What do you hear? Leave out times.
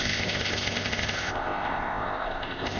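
Turbocharged 20B three-rotor rotary engine in a Mazda RX-7 FD running hard at full throttle as the car launches down a drag strip, a launch hard enough to lift the front wheels.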